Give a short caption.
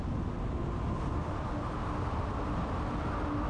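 A car driving at speed: steady tyre and wind noise over a low engine hum.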